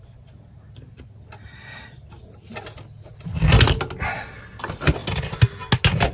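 Hand work on an engine's cylinder head: a faint steady background, then a loud knock about three and a half seconds in, followed by a quick run of sharp clicks and knocks near the end.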